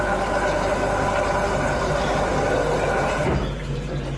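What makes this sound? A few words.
washing machine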